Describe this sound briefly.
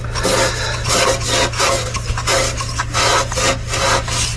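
Irregular rasping rubs and scrapes of a hand and sleeve working in a tight space to screw a new oil filter onto its thread by hand, over a steady low hum.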